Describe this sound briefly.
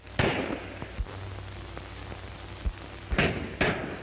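Gunfire in a shootout.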